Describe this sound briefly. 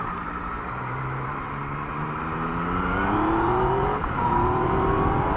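Yamaha XSR 900's three-cylinder engine accelerating hard.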